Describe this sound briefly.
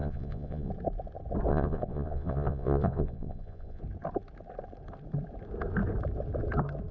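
Muffled underwater noise picked up by a submerged camera: a steady low rumble and sloshing with scattered small clicks and crackles.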